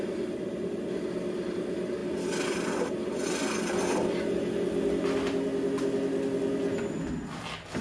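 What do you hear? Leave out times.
Wood lathe running steadily while a bowl gouge cuts the outside of a spinning bowl blank.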